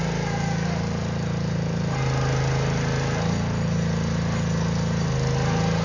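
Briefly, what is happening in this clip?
Small engine of a ride-on snow-plough cart running under load, its pitch stepping up and down as the cart pushes snow with its front blade.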